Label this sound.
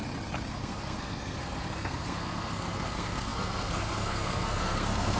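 diesel truck engine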